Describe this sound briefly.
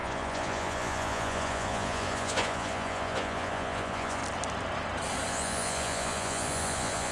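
Semi-truck diesel engine running steadily.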